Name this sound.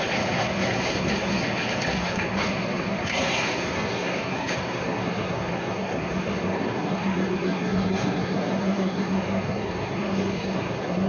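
construction site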